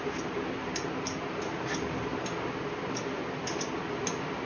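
Vegetable peeler scraping the skin off a raw green mango: short crisp strokes, irregular, about one or two a second, over a steady low hum.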